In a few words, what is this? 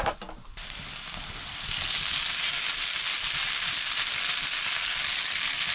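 frying food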